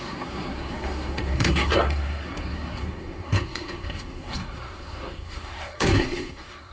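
A house front door being opened with a latch clatter about one and a half seconds in, then a few light knocks, and a loud thud near the end as it is pushed shut. A short squeak comes just before the thud. A low hum fades out about halfway through.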